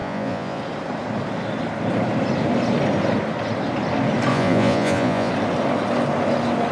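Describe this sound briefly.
Vintage electric tram, a red works car, rolling slowly past, its wheels and running gear rumbling on the rails and growing louder as it nears.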